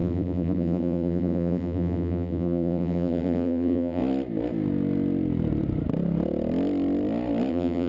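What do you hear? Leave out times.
Dirt bike engine heard from the rider's helmet camera, revving up and down over and over as the bike is ridden hard around a dirt track, with short dips in pitch between the revs.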